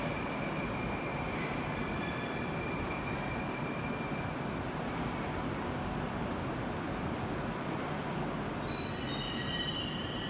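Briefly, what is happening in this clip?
Moscow metro 81-765/766/767 «Moskva» train running into the station along the platform and slowing, with a steady loud rolling noise.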